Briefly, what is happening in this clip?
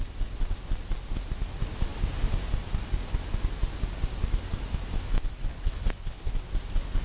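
Oil-paint brush dabbing against a stretched canvas on an easel.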